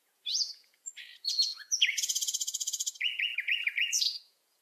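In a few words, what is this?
bird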